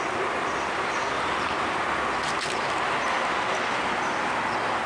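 Steady outdoor background noise with one short, sharp click about two and a half seconds in.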